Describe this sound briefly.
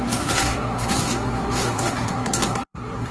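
Aluminium foil wrappers crinkling and rustling in irregular bursts as foil-wrapped burgers are handled, over a steady hum.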